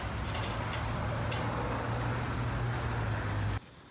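A motor vehicle engine running with a steady low hum over street noise, cutting off abruptly near the end.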